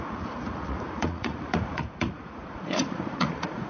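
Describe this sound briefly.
A tool knocking and tapping on the rusted steel of a Triumph Dolomite's rear wheel arch.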